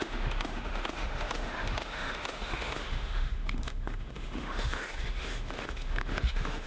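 Ice skate blades scraping and gliding on rough outdoor ice, a steady rasping noise with many small clicks and knocks.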